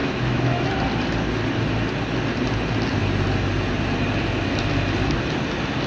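HO-scale model diesel locomotive running along the layout track, its electric motor humming and its wheels and the wagons' wheels rolling on the rails as it approaches and passes, with a few faint clicks.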